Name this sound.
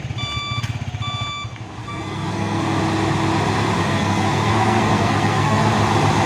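truck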